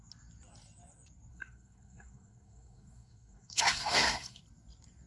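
A hooked fish splashing at the water's surface as it is struck and pulled up on a rod and line: one short, loud splash about three and a half seconds in.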